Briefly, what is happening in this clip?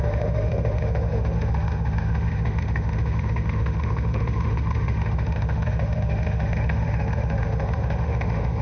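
A 1965 Corvette Sting Ray's 327 cu in, 365 hp small-block V8 running steadily at idle through its factory off-road exhaust, a deep, even exhaust note.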